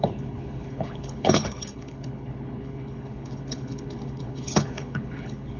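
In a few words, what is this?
measuring spoons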